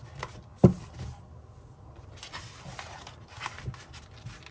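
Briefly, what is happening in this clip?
Cardboard parcel being opened by hand: rustling, scraping and tapping of cardboard.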